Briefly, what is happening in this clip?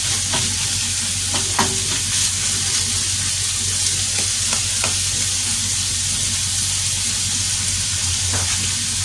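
Corned beef with garlic and onion frying in a frying pan: a faint, steady sizzle broken by a few sharp clicks.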